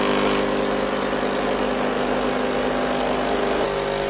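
Nescafé Dolce Gusto capsule coffee machine brewing: its pump hums steadily as coffee pours into a mug, the hum shifting slightly in pitch near the end.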